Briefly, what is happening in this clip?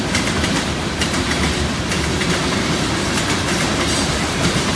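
Freight cars rolling past on the near track: steel wheels clacking over the rail joints with a steady rattle of car bodies, unbroken throughout.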